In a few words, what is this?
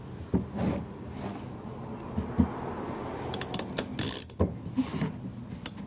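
ratchet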